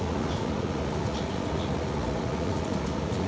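Steady running noise of an H set (OSCAR) electric intercity train at speed, heard from inside the carriage: an even rumble from the wheels on the rails and the train in motion.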